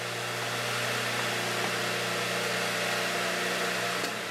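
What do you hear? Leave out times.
Craftsman 12-inch radial arm saw with a dado blade running with a steady motor hum.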